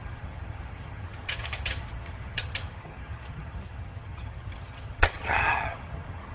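Wood fire in a small camping wood-gas stove crackling, with scattered sharp snaps and pops. A loud snap about five seconds in is followed by a short hiss.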